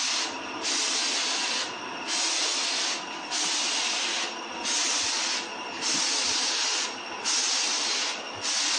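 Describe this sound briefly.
Airless sprayer spraying putty.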